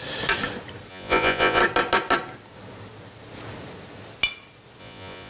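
Metal slotted spoon clinking against a rim, a quick run of about eight ringing clinks, then one sharper clink near the end. Before them comes a brief soft hiss.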